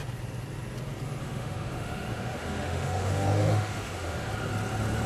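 A motor vehicle's engine running, with a steady low hum and a tone that grows louder over the first few seconds, peaking a little past halfway, then holding.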